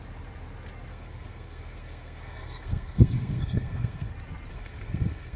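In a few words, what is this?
drone motor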